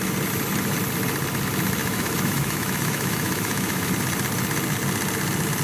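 Chevrolet Blazer's Vortec engine idling steadily, heard up close under the open hood.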